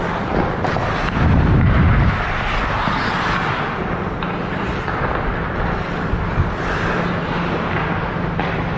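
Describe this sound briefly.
Ice hockey play: skate blades scraping the ice continuously.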